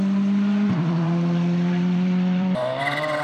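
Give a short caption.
VW Polo GTI R5 rally cars' turbocharged 1.6-litre four-cylinder engines accelerating hard. The pitch climbs and drops back at each quick upshift, across several separate passes.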